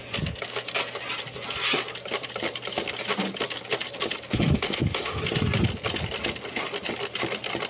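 Household Singer treadle sewing machine, turned by hand rather than by treadle or motor, stitching stretch dry-fit cotton with a fast, even clicking from the needle and hook mechanism. This is a test seam after the stitches were set finer.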